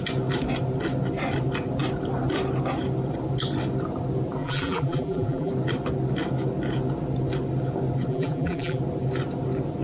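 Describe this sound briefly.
Close-miked mukbang eating sounds: a person chewing and biting food, with frequent short wet clicks and smacks from the mouth. A steady low hum runs underneath.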